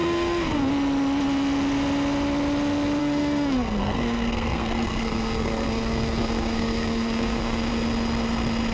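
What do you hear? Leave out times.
2006 Yamaha FZ1N's 998 cc inline-four engine accelerating hard from a standstill.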